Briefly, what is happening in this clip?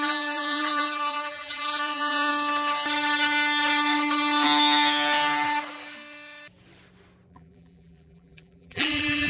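Cordless Milwaukee Fuel oscillating multi-tool with a flat blade plunge-cutting into a softwood block.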